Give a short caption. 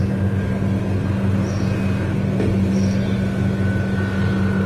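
Steady low mechanical hum, with the faint sizzle of nimki dough starting to fry in lightly heated oil.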